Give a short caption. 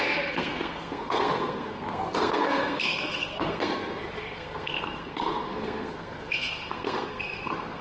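Tennis ball struck by racquets and bouncing on an indoor hard court during a rally.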